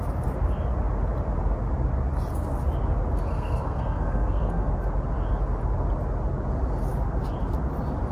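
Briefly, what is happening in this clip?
Steady low background rumble, with a few faint light clicks and rustles as fingers bend the wired branches and leaves of a Chinese pistache bonsai. Faint short high chirps recur now and then.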